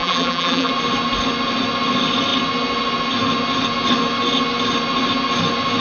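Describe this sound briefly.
Metal lathe running with a steady whine while a parting tool cuts into the spinning bar in short pecks, giving many brief high-pitched cutting noises that come and go. The stop-start cutting is the chip-breaking technique used when parting off.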